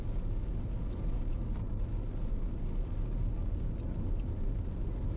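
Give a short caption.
Steady low rumble of a car's road and engine noise heard from inside the cabin while driving on a rain-wet road.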